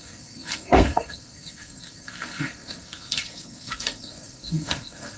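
A single sharp knock about a second in, then a few faint taps. Behind it run a faint steady high whine and a short faint chirp repeating about twice a second.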